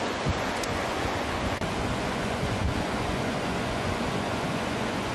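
Rushing whitewater of the Mississagi River rapids, a steady, even roar of water, with a few brief low thumps.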